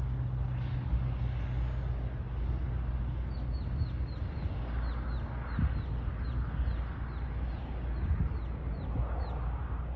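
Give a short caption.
Socata TBM 850's Pratt & Whitney PT6 turboprop engine running at a distance as the aircraft moves along the runway, a steady low hum.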